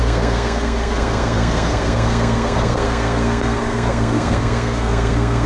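Honda outboard engine running steadily, under wind and water noise. A sharp knock near the end.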